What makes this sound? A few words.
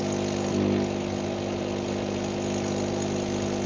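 motor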